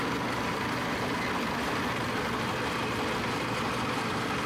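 Engine of a crawler-tracked rice combine harvester running steadily up close.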